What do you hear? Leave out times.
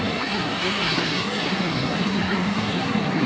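Empty unit grain train of covered hopper cars rolling along curved track: a steady rumble of wheels and the drone of its GE diesel locomotives.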